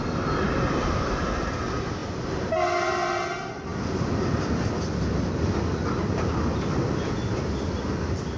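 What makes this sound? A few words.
freight train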